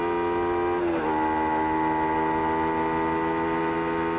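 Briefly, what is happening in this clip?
Small Kawasaki Z-series motorcycle's engine running under way.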